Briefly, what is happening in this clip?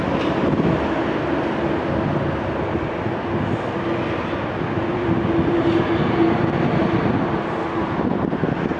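Steady rumble of road traffic on the bridge overhead.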